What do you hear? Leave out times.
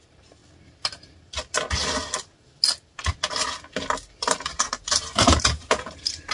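Small metal and plastic parts of microwave microswitches being handled, with irregular clicks, clinks and short scrapes in quick runs separated by brief pauses.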